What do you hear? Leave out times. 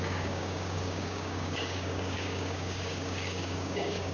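Chili and shallot spice paste sizzling in a steel wok, with a metal spatula scraping and stirring it against the pan, over a steady low hum.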